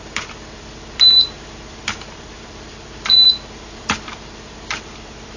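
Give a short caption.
Farmtek Polaris timing system beeping as its light-curtain beam is broken.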